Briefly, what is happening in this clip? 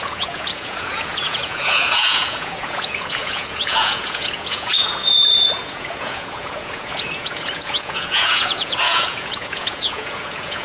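Several birds chirping and whistling over the steady trickle of water running down a stone fountain.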